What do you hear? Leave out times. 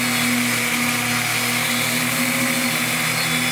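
Electric motors and propellers of a Y6 coaxial multicopter (six rotors on three arms) in flight.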